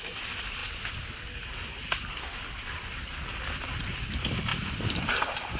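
Mountain bike descending a dirt singletrack: a steady rumble of the tyres over roots and leaf litter with wind on the microphone, and sharp rattling clicks from the bike over bumps, clustered between about four and five and a half seconds in.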